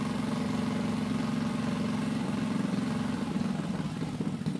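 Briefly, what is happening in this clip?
Built Predator 212 single-cylinder go-kart engine, fitted with a hot cam, a 24 mm flat-slide carburetor and an open header pipe, running fast and steady on its cam break-in run.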